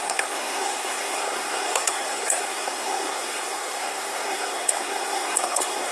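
Scattered clicks of a computer mouse and keyboard, with a quick run of keystrokes near the end as a search word is typed, over a steady faint hiss.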